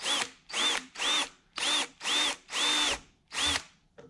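Ryobi drill run in short trigger bursts, about eight in all with the last held longer, while drilling into the idle air control valve body to expose a hidden roll pin. Each burst has a motor whine that rises and falls.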